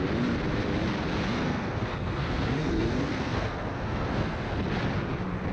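KTM 250 EXC TPI single-cylinder two-stroke engine being ridden hard, its pitch rising and falling as the throttle is worked through the track's turns, over steady wind rush on the helmet microphone.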